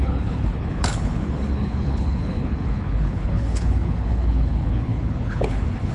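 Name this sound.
clogs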